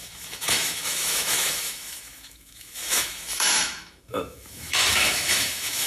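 Thin plastic shopping bag rustling and crinkling as it is handled, in a few short sharp bursts, the loudest about three and a half seconds in.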